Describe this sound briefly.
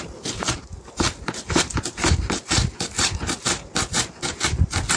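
Kitchen knife chopping a red onion on a cutting board.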